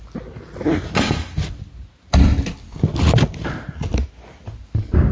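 A few scattered knocks and thumps, the loudest a single sharp knock about three seconds in.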